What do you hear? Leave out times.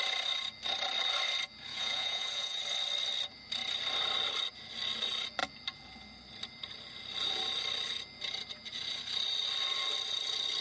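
A turning tool cutting a spinning maple bowl blank on a wood lathe.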